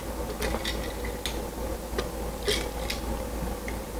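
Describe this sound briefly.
Screwdriver tightening the brass terminal screws on a wall light switch: scattered small metallic clicks and scrapes over a steady low hum.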